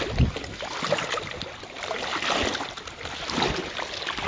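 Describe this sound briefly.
Water splashing and trickling in irregular swells.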